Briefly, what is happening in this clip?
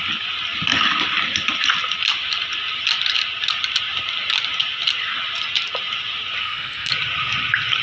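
Bangles clinking and rattling irregularly as a hand mixes a milky fruit drink in a steel bowl, with faint squishing of the liquid and soft fruit.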